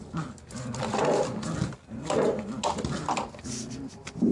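Puppy and older dog tugging over a plush toy, with several short dog vocal sounds, the loudest about a second in and just before the end.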